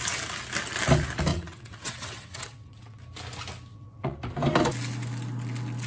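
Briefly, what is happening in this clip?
Plastic snack bag crinkling and rustling as frozen takoyaki are tipped out, with a few sharp handling noises.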